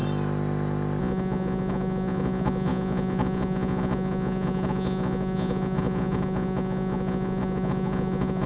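Steady electrical hum with many evenly spaced overtones, holding one pitch and level throughout.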